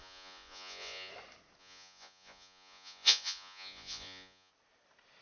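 Rustling and handling noises as a power cable is plugged into a laptop, with one sharp click a little over two and a half seconds in and a smaller one just after.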